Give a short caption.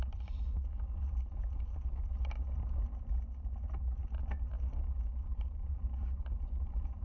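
Continuous low rumble of wind buffeting and trail noise as a bike rolls fast down a rough dirt trail, heard through a camera mounted on the handlebars. Frequent rattling clicks and knocks come from the frame and bars jolting over stones.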